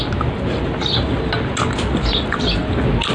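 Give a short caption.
Eating sounds at a table: scattered light clicks and clinks of spoons and horn-snail shells, with chewing.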